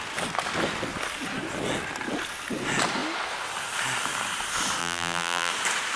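Ice hockey skate blades carving and scraping across the ice in quick strides, with scattered sharp knocks, heard close up from the skater himself.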